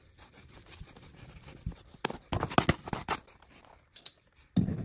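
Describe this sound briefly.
Wallpaper being worked by hand during a splice: a run of quick scraping and rubbing strokes on paper.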